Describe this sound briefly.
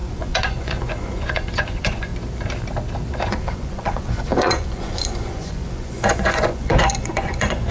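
Small clicks and taps of hand work as a new pressure relief valve is handled and screwed by hand onto the head of an oxygen concentrator's compressor.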